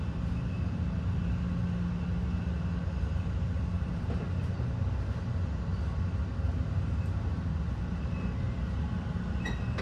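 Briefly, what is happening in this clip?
Metra commuter train under way, heard from inside a passenger car: a steady low rumble of wheels on rail.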